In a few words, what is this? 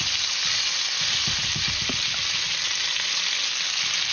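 frying meat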